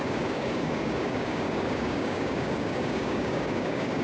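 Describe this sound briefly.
River rapids: white water rushing steadily over rocks.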